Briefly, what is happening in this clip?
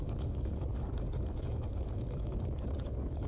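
Wheels of a dryland dog-sled rig rolling steadily along the trail, pulled by a four-dog team, with wind buffeting the microphone. The noise is loud and even throughout, heavy in the low end with a fine crackle over it.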